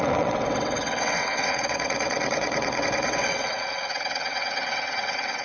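Manual key duplicating machine running steadily, its motor-driven cutting wheel grinding the teeth into the second side of a double-sided car key blank, with a strong high hiss over the motor whine.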